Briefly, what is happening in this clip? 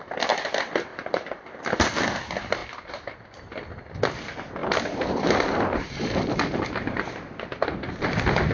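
Fireworks and firecrackers going off in a steady run of bangs and pops.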